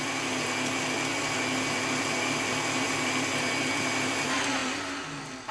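KitchenAid Artisan stand mixer running at medium speed, its flat beater working a batter of butter, sugar and eggs: a steady motor hum with a high whine. About four and a half seconds in it winds down, and a sharp click follows near the end.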